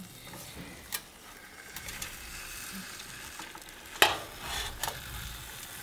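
Raw shark pieces being set and pushed into a frying pan of oil: a light sizzle with a few sharp knocks against the pan, the loudest just under four and a half seconds in.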